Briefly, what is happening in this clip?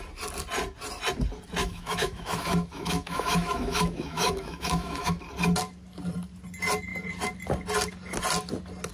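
Repeated scraping and sawing strokes of hand tools working a log.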